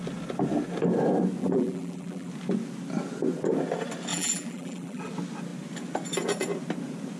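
Steel chain links of a Kydex foam press clinking as the chain is pulled tight and hooked over the lid, holding pressure on the forming Kydex. A few knocks come from the press lid early on.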